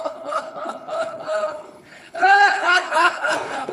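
A woman sobbing aloud in a rapid run of short, pitched, wailing gasps, growing louder a little over two seconds in.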